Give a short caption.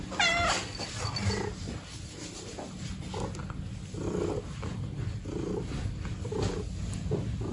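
Domestic cat meowing.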